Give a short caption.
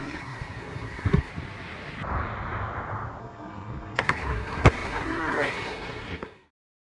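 Skis on snow with a steady hiss of snow and air, broken by sharp thuds.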